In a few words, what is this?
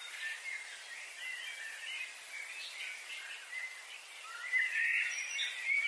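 bird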